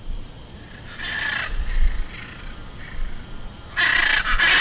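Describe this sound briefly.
Countryside ambience: a few separate bird calls over a steady high hiss.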